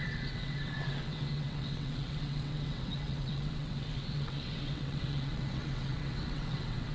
Birdsong
Binaural recordings
Sony PCM D100+ Soundman OKM II